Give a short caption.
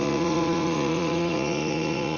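Echo SRE2350 23cc two-stroke brush cutter engine revved to full throttle and held there.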